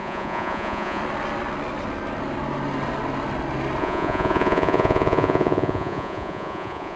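Eurocopter AS350 B3 Ecureuil, a single-turbine helicopter with a three-bladed main rotor, flying a display overhead. Its turbine and rotor noise grows louder and peaks about four and a half seconds in with a rapid beating rotor chop as it banks, then fades.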